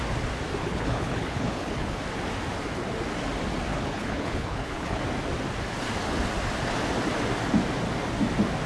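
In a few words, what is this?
train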